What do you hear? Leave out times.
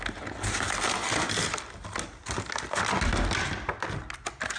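Clear plastic blister packaging and cardboard of a boxed action figure being pulled open by hand: repeated crinkling and crackling in several bursts.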